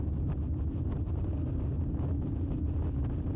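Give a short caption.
Boat motor running steadily at speed, a constant low rumble with wind buffeting the microphone.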